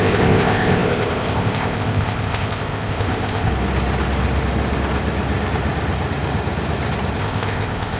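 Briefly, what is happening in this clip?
V8 diesel engine of an Isuzu Cubic city bus (KC-LV380L), heard from inside the bus. It starts quiet.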